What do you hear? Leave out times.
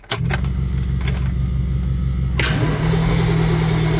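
Starter cranking a diesel engine that turns over with a regular pulsing beat but does not catch.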